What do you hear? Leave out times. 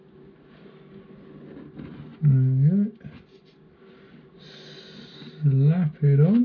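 A plastic applicator scraping and dabbing thickened epoxy filler into a ground-out crack in a fibreglass hull: soft scrapes and small taps over a steady low hum.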